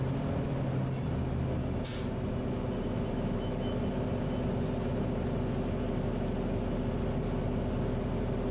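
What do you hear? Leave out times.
Cabin noise of a 2008 New Flyer D40LFR diesel transit bus under way.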